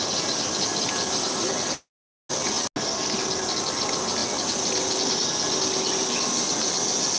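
A steady, high-pitched insect chorus with a fast pulsing rhythm, broken by two brief dropouts to silence about two seconds in.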